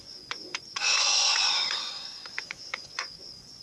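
A long breathy sigh about a second in, fading out over a second or so. Under it there is a steady high thin whine with scattered sharp ticks.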